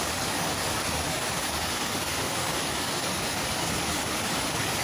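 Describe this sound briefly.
Waterfall's water rushing steadily into the pool below, an even, unbroken hiss.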